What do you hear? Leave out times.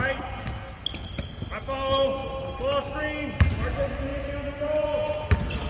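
Basketballs dribbling and bouncing on a hardwood court in a large arena, with players and coaches talking and calling out over the bouncing.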